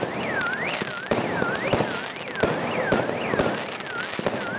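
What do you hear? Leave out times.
Fireworks display: continuous crackling and popping from aerial bursts, with sharp bangs.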